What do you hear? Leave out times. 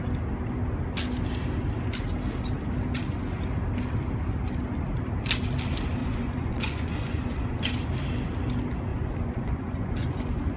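Steady hum of the blowers that keep an air-supported sports dome inflated.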